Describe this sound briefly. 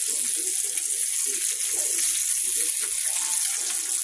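Eggs frying in a cast iron skillet, a steady high sizzle of hot fat, as a spatula turns them.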